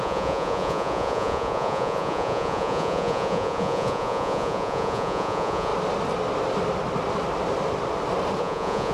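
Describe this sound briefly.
Tram running at speed, heard from inside the passenger cabin: a steady rolling noise of wheels on rails and the car's running hum, with no stops or squeals.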